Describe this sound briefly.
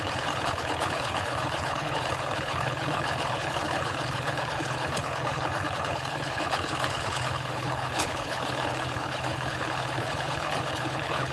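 Outboard motor on a small aluminium fishing boat idling steadily.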